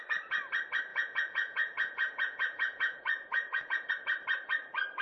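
White-tailed eagle giving its cackling call: a long, even run of high, yelping notes at about five a second.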